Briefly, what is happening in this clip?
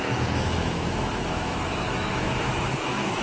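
Fire engine siren approaching through traffic.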